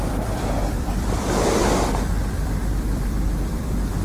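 Steady background hiss with a low hum, swelling softly into a brief rush about one and a half seconds in.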